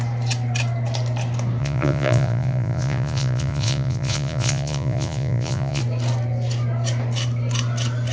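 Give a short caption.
A knife scraping scales off a mojarra on a plastic cutting board.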